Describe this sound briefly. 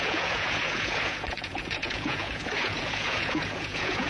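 Water splashing and sloshing as a hooked fish thrashes at the surface, over a steady outdoor hiss with a few faint voices.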